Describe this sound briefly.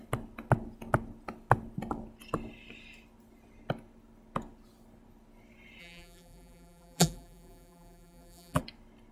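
Irregular light clicks and taps of computer input devices (mouse, keyboard and drawing pen) over a steady low hum.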